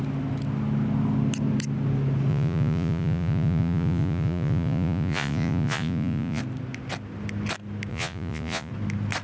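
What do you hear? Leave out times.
Ferrocerium rod struck repeatedly with a metal striker to throw sparks onto wood shavings.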